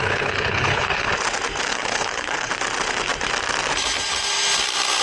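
Cordless drill running steadily as its bit bores into the foam core along a structural insulated panel's edge, a continuous whir with a rattling scrape of foam.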